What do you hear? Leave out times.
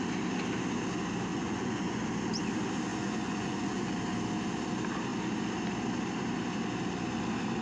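JCB 3DX backhoe loader's diesel engine running steadily as the backhoe arm digs soil.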